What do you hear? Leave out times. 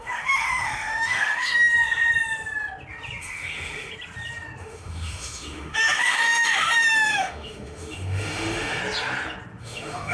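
Roosters crowing.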